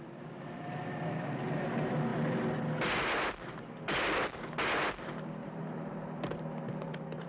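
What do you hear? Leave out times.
Battle sound on a war film's soundtrack.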